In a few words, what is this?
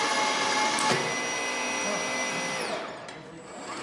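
pipe threader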